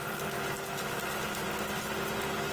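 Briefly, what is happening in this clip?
Engine of an off-road tree-trimming machine running steadily under load, with a held whine over it.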